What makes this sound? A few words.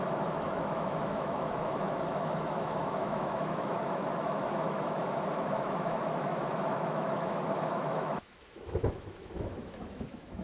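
airliner cabin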